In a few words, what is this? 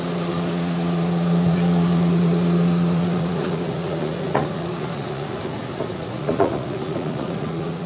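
pipe organ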